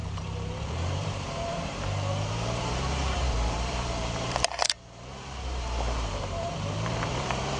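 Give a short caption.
A Suzuki Jimny's engine running at low speed over a rough dirt track, with a few sharp knocks from the bumpy ground.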